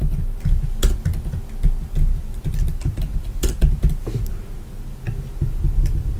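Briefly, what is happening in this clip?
Typing on a computer keyboard: irregular keystrokes, some sharper taps standing out among softer ones.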